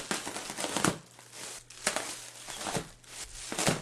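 Clear plastic bubble-wrap packaging crinkling and crackling as a sword is jabbed down into it and crushes it, with irregular sharp crackles, loudest about a second in and again near the end.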